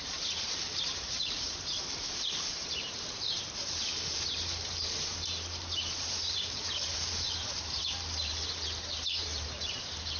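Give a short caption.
Six-week-old Labrador–golden retriever cross puppies at play.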